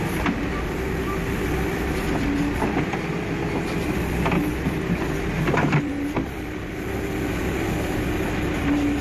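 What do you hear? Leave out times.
JCB 3DX backhoe loader's diesel engine running steadily while the backhoe arm digs and swings, with a droning tone that comes and goes as the hydraulics are worked. A few sharp clanks of the bucket and arm linkage.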